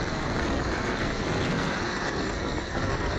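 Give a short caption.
Loud, steady rolling and wind noise inside the shell of a human-powered pedal race car moving along the track.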